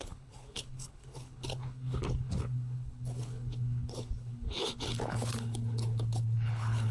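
Soil crunching and scraping in irregular bursts as a clump of dirt is brushed and broken apart by hand to free a buried find, over a steady low hum.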